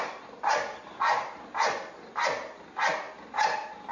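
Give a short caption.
Protection-trained dog barking steadily at a decoy holding a bite sleeve.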